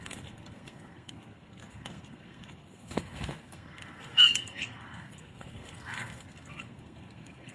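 A flock of house crows feeding, with wings flapping and a few short calls; the loudest is one sharp call about halfway through.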